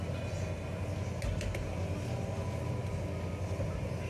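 A steady low hum, with three light taps about one and a half seconds in as hands press dough on a countertop.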